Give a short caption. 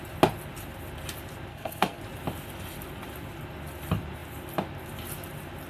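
Spatula stirring and folding thick cake batter in a mixing bowl, faint, with about six sharp taps of the spatula against the bowl spaced irregularly.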